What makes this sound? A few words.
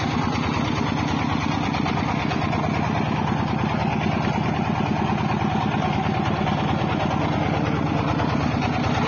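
diesel engine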